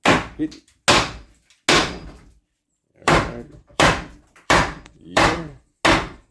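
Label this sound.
hammer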